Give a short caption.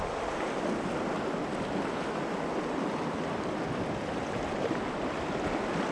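Steady rush of river water on the Gunnison, with wind buffeting the microphone in uneven low thumps.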